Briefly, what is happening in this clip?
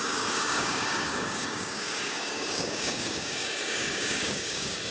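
Turbine engine of a radio-controlled scale CH-53 helicopter running with a steady high whine over a dense rushing noise, swelling and easing in loudness as the helicopter makes low passes.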